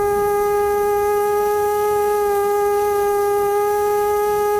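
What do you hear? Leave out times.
A DRQ250 250-size quadcopter's brushless motors and propellers whining, heard from on board.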